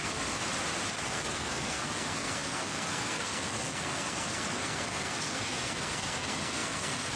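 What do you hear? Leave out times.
Steady, even rushing noise of falling water, like heavy rain or a waterfall, unchanging throughout.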